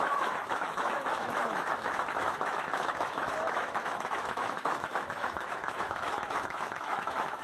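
A group of people applauding steadily, many hands clapping at once.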